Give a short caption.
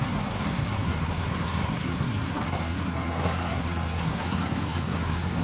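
Diesel engine of a crane truck running steadily while its truck-mounted Palfinger knuckle-boom crane lowers a load.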